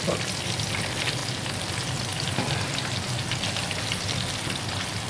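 Battered chicken pakoras deep-frying in hot ghee: a steady sizzle with dense fine crackling.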